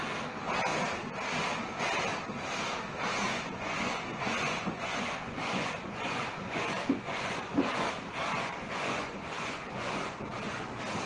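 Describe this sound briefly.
BR Standard 9F steam locomotive's exhaust beats heard from the footplate.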